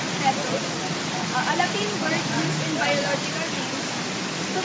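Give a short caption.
Steady, loud rush of flowing water in a pool enclosure, continuous throughout.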